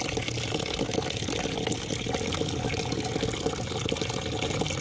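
A steady stream of water pours from a pipe into a metal bucket of bran-and-soy horse feed, soaking it into a wet mash. The flow stops near the end.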